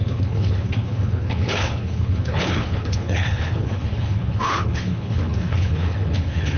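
Shop crane being rolled across a concrete floor with a tractor gearbox hanging from its chain: a steady low rumble with several knocks and clanks, and a short squeak about four and a half seconds in.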